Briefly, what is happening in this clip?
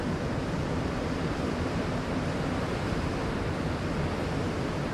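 Montreal Metro MR-73 rubber-tyred train running at speed through a tunnel, heard from inside the car: a steady loud rush and rumble with a low hum underneath.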